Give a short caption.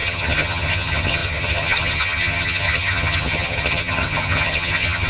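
Water trickling steadily from a pond pump's outflow into a garden pond.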